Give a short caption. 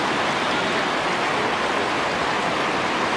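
Steady rushing of the upper Ganga (Bhagirathi), a fast glacial mountain river, an even unbroken wash of water noise.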